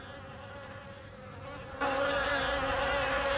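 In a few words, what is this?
fly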